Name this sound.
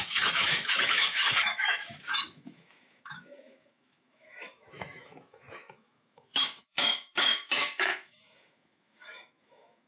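anvil work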